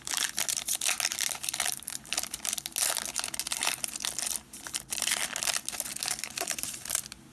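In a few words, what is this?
foil wrapper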